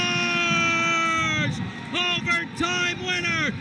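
Play-by-play announcer's excited goal call: one long held shout that breaks off about 1.5 s in, followed by a quick run of further shouted exclamations.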